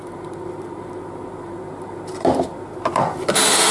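A couple of sharp knocks, then near the end an electric hand mixer switches on. Its motor runs loud and steady with a whine as the beaters churn the egg, sugar and oil batter.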